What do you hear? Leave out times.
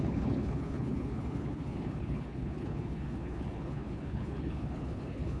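Bard wall-mount heat pump running in heat mode: a steady low compressor hum under the even rush of its outdoor fan. The level swells and falls a few times.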